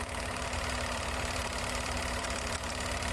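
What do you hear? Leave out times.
A steady droning hum over a low rumble and hiss, unchanging throughout.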